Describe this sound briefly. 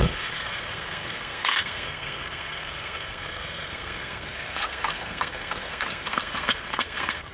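Portable gas camping stove being lit: small metallic clicks and rattles as its pot support is handled.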